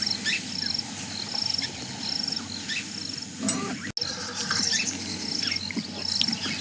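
Evening grassland ambience: an insect, most likely a cricket, chirping steadily at about three chirps every two seconds, with short scattered bird calls over it, which may be the alarm-calling birds the guide hears around the cubs.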